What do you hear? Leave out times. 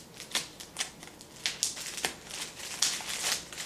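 Rustling and crinkling from something being handled.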